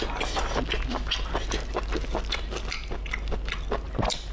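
Close-miked chewing of rubbery cooked octopus: wet mouth clicks and smacks at an uneven pace, with one louder click about four seconds in.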